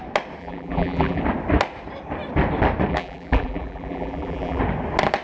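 Fireworks going off: irregular sharp cracks mixed with deeper booms.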